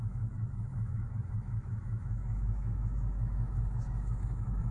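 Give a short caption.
Steady low rumble of car engine and road noise heard from inside a moving car's cabin.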